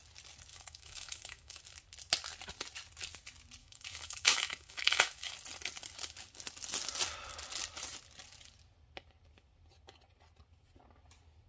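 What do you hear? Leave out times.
A trading-card booster pack being torn open and its wrapper crinkled.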